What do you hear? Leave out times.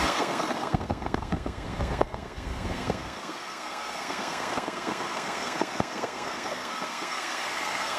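3-ton Sanyo C3622 split-system outdoor condensing unit running: a steady hum from the compressor and condenser fan, with several steady tones.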